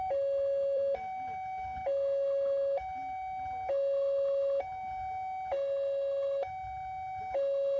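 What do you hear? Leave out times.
Railway level-crossing warning alarm sounding while the barrier is down.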